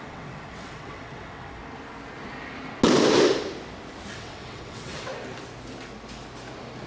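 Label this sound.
training mat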